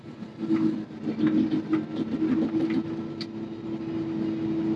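Claas Jaguar 950 forage harvester running, heard from inside the cab. A steady hum sets in and grows louder under a second in, with scattered sharp clicks and knocks over it.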